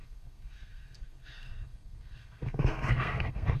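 A runner panting close to a GoPro's microphone, with wind and handling rumbling on the mic; the noise swells louder for about a second near the end.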